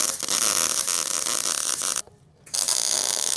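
MIG welder (Miller 252, solid wire with shielding gas) welding: a crackling buzz for about two and a half seconds, a short break, then a second weld starting about two and a half seconds in.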